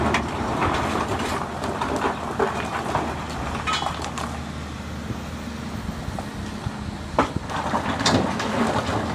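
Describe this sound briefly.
Volvo EC210B excavator's diesel engine running steadily under hydraulic load, with the steel bucket scraping into a pile of broken stone and rocks clattering and rumbling as they are dumped into a truck bed, in repeated bursts.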